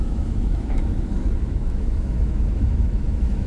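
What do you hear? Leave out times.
Steady low rumble of a car's engine and tyres on a wet road, heard from inside the cabin.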